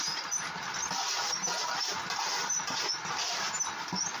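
A puffed-rice roasting machine runs with a steady low hum while rice grains are poured in and rattle inside it, making a dense hiss of tiny clicks. A single dull knock comes near the end.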